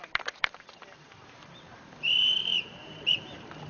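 A few last hand claps die away, then a whistle sounds: one steady blast of about half a second and a short blip just after. It is a drill signal, as the line of kneeling rifle cadets rises to attention.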